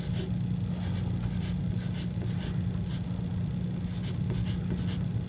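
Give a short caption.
Wooden graphite pencil sketching on paper: a faint run of short, quick scratching strokes as feathers are drawn, over a steady low hum.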